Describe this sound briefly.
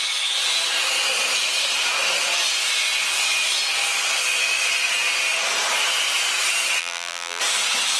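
Steady rushing, rustling noise of fried potato chips tumbling in a stainless steel octagonal seasoning drum as it is tipped to pour them into a plastic tub, with a few faint knocks.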